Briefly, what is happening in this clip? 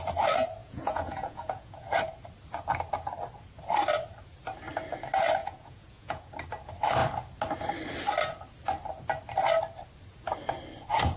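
Triumph clutch spring nut being turned down its stud with a T-handle slotted nut tool.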